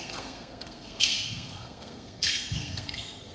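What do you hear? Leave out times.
A squash rally.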